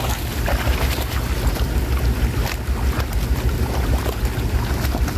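Many fish thrashing and splashing in shallow water inside a net as they are grabbed by hand and thrown into baskets: irregular sharp splashes over a steady low rumble.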